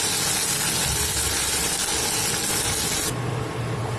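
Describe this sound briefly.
Onion, tomato and spice masala sizzling in a clay pot, the sizzle slowly dying away with the stove just turned off.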